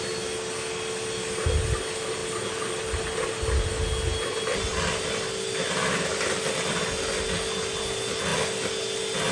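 Electric hand mixer running steadily with a constant hum, its beaters whipping egg whites and sugar into meringue in a plastic bowl. A couple of dull knocks come about one and a half and three and a half seconds in.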